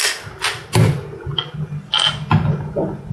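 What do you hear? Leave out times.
Irregular light clicks and taps, about nine in all, as a hard-plastic minnow lure with treble hooks is handled and knocks against a plastic tub of water.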